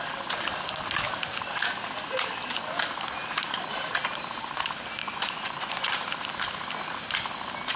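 Light rain pattering: scattered, irregular drops ticking sharply over a faint steady hiss.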